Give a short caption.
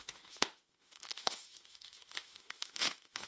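Plastic shrink-wrap film being torn and crinkled off a CD Digipak, in irregular crackles and sharp snaps.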